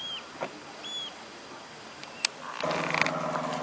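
Two short, high squeaks about a second apart, then a motor vehicle engine running steadily that starts abruptly about three seconds in.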